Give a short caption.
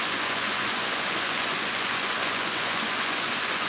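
Steady rushing of a forest stream tumbling over small rocky cascades.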